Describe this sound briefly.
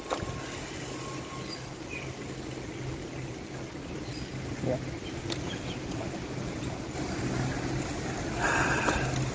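Bike riding along a paved path.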